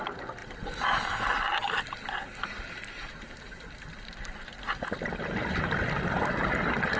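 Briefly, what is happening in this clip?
Scuba diver breathing through a regulator underwater.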